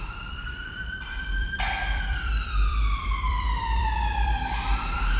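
Emergency vehicle siren wailing, its pitch sliding slowly up and down. It rises at first, gets suddenly louder about one and a half seconds in, falls for about three seconds, then starts rising again near the end. A steady low hum runs underneath.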